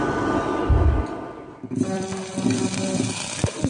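Cooking oil poured from a bottle into an empty stainless steel pot, a quiet steady hiss that stops about two seconds in. Faint steady tones follow, with two light clicks near the end.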